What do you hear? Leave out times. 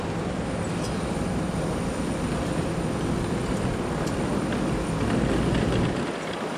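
Airport apron bus driving, a steady low engine and road rumble heard from inside.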